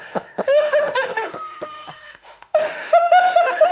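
People laughing heartily in short rhythmic bursts of 'ha-ha', dropping off briefly and then breaking out louder again about three seconds in.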